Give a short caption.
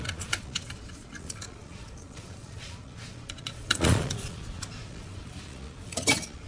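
Small sharp clicks, taps and scrapes of a fine screwdriver against the plastic shell and parts of a wireless gaming mouse being taken apart.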